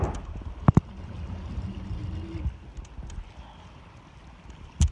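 Shallow stream water running and rippling, over a low rumble. Two sharp knocks come, one about a second in and one near the end.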